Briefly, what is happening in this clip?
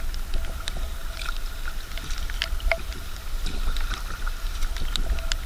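A kayak being paddled, heard from a camera on its deck: the paddle blades dipping and water dripping and splashing off them, with many scattered ticks of drops and a low rumble underneath.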